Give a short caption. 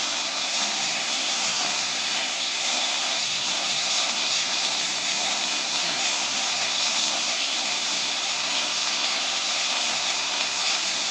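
Steady, loud running noise of metalworking lathe machinery in a workshop, with voices underneath.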